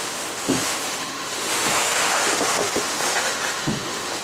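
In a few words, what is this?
footsteps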